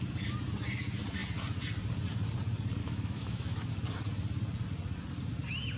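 Steady low rumble of a motor vehicle engine, with faint rustling and, near the end, one short high arched squeak.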